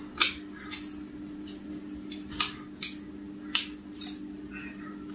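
A few sharp, scattered small clicks of plastic cable connectors and wires being pressed into place inside a laptop's base, over a faint steady hum.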